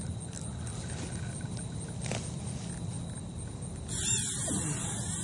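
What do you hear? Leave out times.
Spinning reel's drag buzzing as the kite pulls line off the spool, in two spells.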